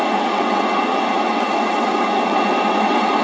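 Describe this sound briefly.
Diesel locomotive's engine running steadily while the train stands at the platform.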